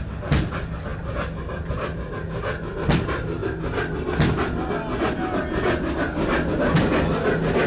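Large single-cylinder stationary gas engine running, its exhaust giving sharp reports about once or twice a second over a steady low hum of the running machinery.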